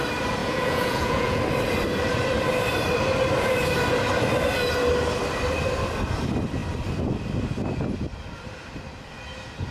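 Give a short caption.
Intermodal freight train's container and trailer cars rolling past over a level crossing, with a steady ringing tone above the rumble.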